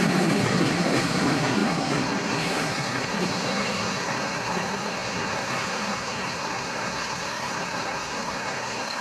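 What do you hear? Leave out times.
Diesel freight locomotive's horn: a short blast.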